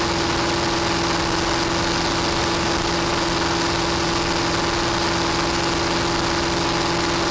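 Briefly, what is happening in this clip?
Supercharged Ford engine of a flat-bottom speedboat running under way at a steady speed, loud and unchanging, with a strong steady hum over a constant rush of noise.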